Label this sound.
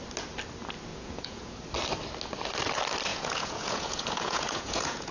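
chip bag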